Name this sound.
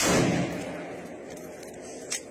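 rifle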